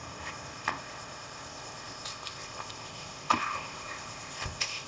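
A spatula knocking and scraping against a metal wok while a simmering stew is stirred: a few separate clinks, the loudest about three and a half seconds in.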